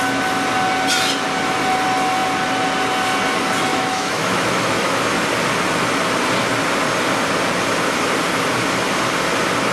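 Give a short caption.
CNC router spindle running with a small cutter milling Ren foam on a C.R. Onsrud F98HM25 5-axis hybrid mill: a steady whooshing hiss.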